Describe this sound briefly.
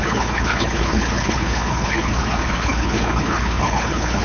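A boat's engine running steadily.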